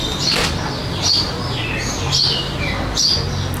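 A bird chirping: four short, high chirps, about one a second.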